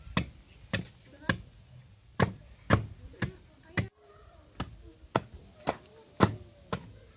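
Hatchet chopping into a piece of wood: a run of sharp blows of the steel blade into the wood, about two a second, with two short pauses.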